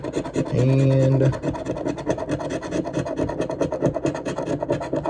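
A large metal coin scratching the coating off a lottery scratch-off ticket: a quick, continuous run of short rasping strokes, many a second.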